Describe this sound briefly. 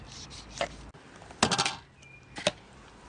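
Food-preparation sounds.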